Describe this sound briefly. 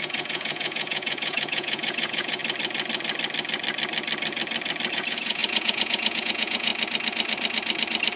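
Wilesco D430 live steam model engine running at a steady speed, a fast, even mechanical rattle.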